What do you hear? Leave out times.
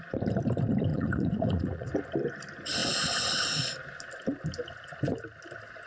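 Underwater scuba breathing through a regulator.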